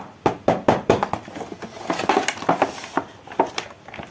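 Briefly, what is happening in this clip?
Hands handling toy-car packaging: a clear plastic blister tray crinkling and a cardboard box rustling as the tray is slid out, with scattered sharp clicks and taps.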